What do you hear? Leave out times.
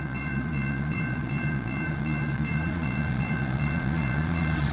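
Grade-crossing warning bell ringing steadily and rapidly while an approaching BNSF freight train's diesel locomotives grow louder.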